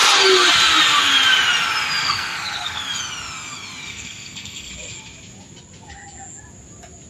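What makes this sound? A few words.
angle grinder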